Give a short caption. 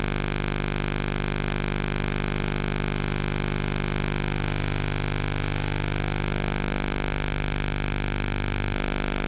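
Steady electrical hum and hiss with no programme sound: the soundless tape transfer's background noise.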